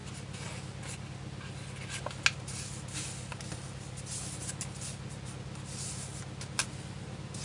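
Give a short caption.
Origami paper being folded and creased by hand.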